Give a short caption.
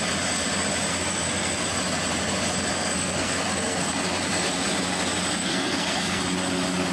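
Turbine-converted Sikorsky S-58DT helicopter with coupled Pratt & Whitney PT6T turboshaft engines running with its rotors turning: a steady high turbine whine over the rotor and engine noise.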